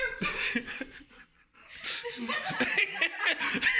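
People laughing and chuckling, with a short lull about one and a half seconds in before the laughter picks up again.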